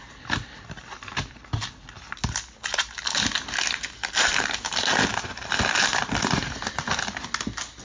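Foil trading-card pack wrapper crinkling as it is torn open and pulled off the cards. The crinkling builds about two and a half seconds in and is loudest around the middle. Before it come a few light clicks of cards being handled.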